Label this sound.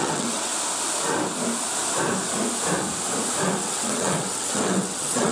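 steam locomotive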